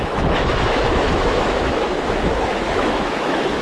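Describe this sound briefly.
Fast, shallow river water rushing steadily over stones, with some wind on the microphone.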